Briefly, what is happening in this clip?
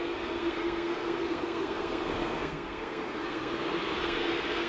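Qantas Boeing 787-9 jet airliner taxiing: its engines give a steady hum with one constant tone over a rumble.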